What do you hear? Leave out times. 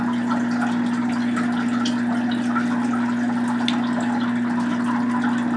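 Steady low electrical hum with an even hiss and a few faint scattered clicks.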